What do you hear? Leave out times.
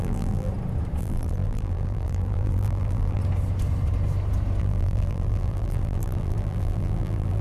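Heavy diesel truck engine running steadily under way, heard from inside the cab with road noise, as a continuous low drone.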